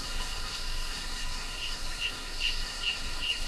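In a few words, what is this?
lion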